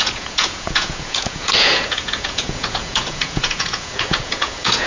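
Computer keyboard being typed on: faint, irregular keystroke clicks.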